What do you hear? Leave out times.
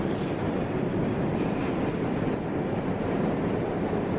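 New York City subway train running through the station: a loud, steady noise of wheels on rails that fills the platform.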